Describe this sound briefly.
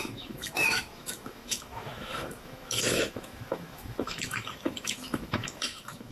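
A person chewing a spoonful of soft papaya and chicken from tinola soup, with irregular wet mouth clicks and the occasional clink of a metal spoon.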